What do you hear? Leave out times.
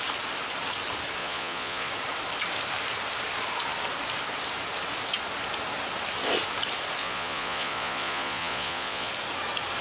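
Steady rain falling, heard from under a roof.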